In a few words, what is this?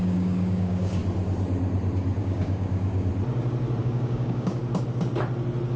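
machine hum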